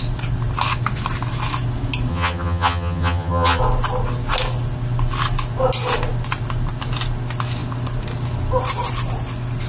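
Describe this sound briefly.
Hand pepper mill grinding pepper.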